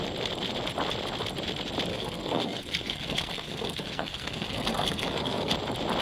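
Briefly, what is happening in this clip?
Wind buffeting the microphone of a small camera riding on a kite, with the kite's fabric fluttering and rattling against it in quick irregular taps. A steady high-pitched whine runs underneath.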